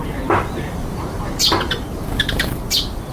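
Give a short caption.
Eurasian tree sparrows chirping.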